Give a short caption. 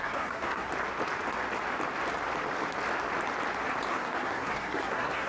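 Audience applauding: a few scattered claps first.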